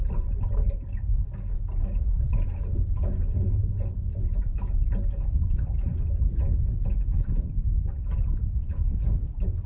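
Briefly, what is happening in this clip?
Water lapping and slapping against the aluminum hull of a drifting Willie boat, a continuous run of small irregular splashes, over a steady low rumble of wind on the microphone.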